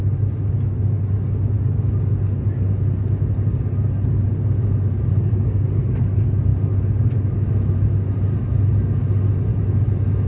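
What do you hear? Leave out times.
Steady drone of an airliner in flight heard inside the passenger cabin: engine and airflow noise, a dense low rumble that holds even throughout.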